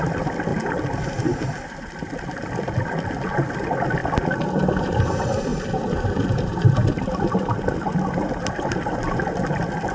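Underwater ambience: a muffled, fluctuating low rush of water against the camera, with a few sharp clicks scattered through it.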